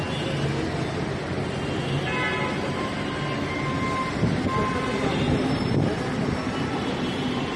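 Electric metro train running on the elevated track, a steady rumble, with three sharp knocks around the middle.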